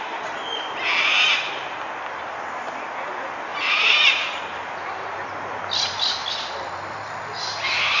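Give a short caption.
A bird calling repeatedly.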